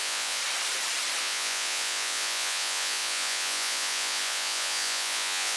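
Steady rush of water from a waterfall, an even hiss that does not change.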